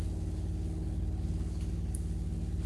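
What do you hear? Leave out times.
Plastic spoon stirring wet glue slime full of foam beads in a glass bowl.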